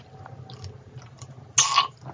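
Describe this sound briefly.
A person chewing food close to the microphone.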